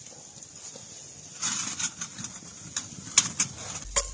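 Pressurised liquid-fuel camping stove being preheated by burning a little of its own fuel: a short rush of flame, then a run of sharp clicks and crackles. Near the end a low steady burner sound sets in.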